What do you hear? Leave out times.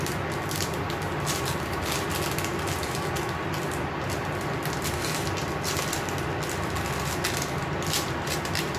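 An electric fan running steadily, under the crinkle and crackle of thin clear plastic bags being handled and opened.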